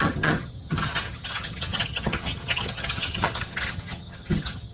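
An irregular run of small clicks, taps and rustles from hands working a camshaft position sensor and its electrical connector on a Mercedes M157 engine, the sharpest click about half a second in.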